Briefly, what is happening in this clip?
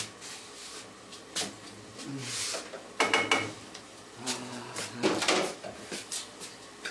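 Kitchen clatter of pots, pans and utensils: scattered knocks and clinks.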